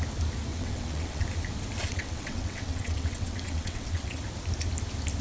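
A cat eating from a metal bowl: faint, irregular wet chewing and small clicks as it takes and chews its food. A low steady hum runs underneath.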